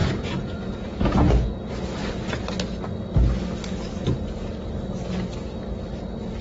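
A paper shopping bag rustling and cloth being handled as a garment is taken out of the bag, with a couple of soft thumps as things are set against the counter.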